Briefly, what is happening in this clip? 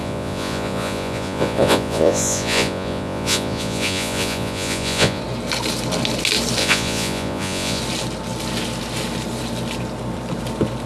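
Bubble wrap and a cardboard shipping box being handled as a paperback book is unpacked.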